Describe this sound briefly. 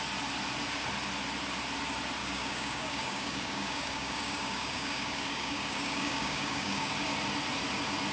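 Sawmill band saw running steadily, a constant motor hum under the hiss of the blade as boards are fed through and cut.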